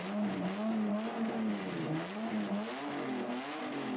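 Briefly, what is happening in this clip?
BMW E30 M3 engine running and being revved in repeated blips.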